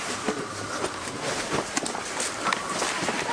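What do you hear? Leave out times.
Indistinct voices of a group of people walking outdoors.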